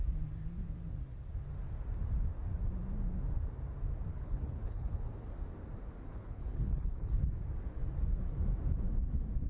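Deep, steady rumble of a jet airliner's engines on the runway, with wind buffeting the microphone.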